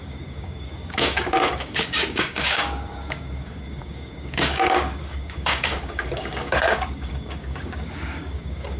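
Spring-loaded desoldering pump being cocked and fired to suck solder off a capacitor's leads on a circuit board: a quick run of sharp snaps and clicks from about a second and a half to two and a half seconds in, then a few more around four and a half to six and a half seconds in.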